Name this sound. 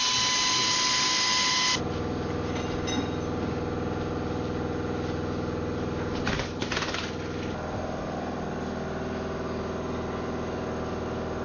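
power tool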